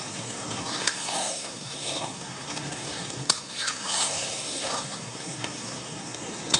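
A spatula stirring raw chicken pieces through hot, sizzling masala in a metal kadhai, in several scraping strokes, with a couple of sharp knocks of the spatula against the pan.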